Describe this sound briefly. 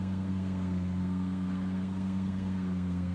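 Caterpillar hydraulic excavator's diesel engine running steadily at working speed, a loud, even drone.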